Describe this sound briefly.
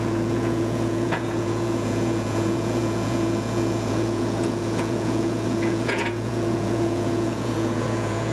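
Mini excavator's Kubota diesel engine running steadily with a strong even hum while the hydraulic boom, arm and bucket are worked, with a few short knocks along the way.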